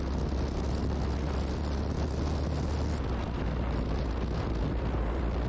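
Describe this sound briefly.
Motorcycle riding at speed.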